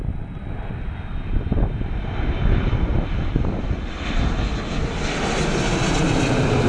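Airbus A330-200 jet airliner's twin turbofan engines on landing approach, growing from a distant rumble to a loud roar about four and a half seconds in as it passes low overhead, with a sweeping whoosh in the roar. Wind buffets the microphone throughout.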